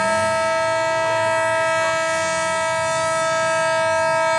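A horn sounding one long, steady blast at a single held pitch, setting in abruptly.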